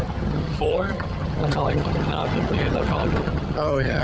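Pickup truck driving, heard from its open bed: a loud, uneven low rumble of the truck and wind buffeting the microphone, with snatches of voices over it.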